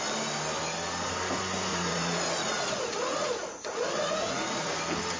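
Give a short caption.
Badlands Apex 12,000 lb electric winch running under heavy load as it rolls a roughly 3,500-lb oak log onto the trailer, its motor and gears whining with a pitch that drifts as the load changes.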